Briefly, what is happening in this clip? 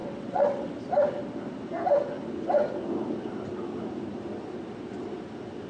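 A dog barking repeatedly in short, sharp barks, about seven in quick succession.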